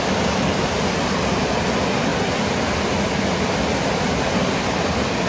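A small, fast mountain river rushing steadily over rocks and boulders in shallow rapids.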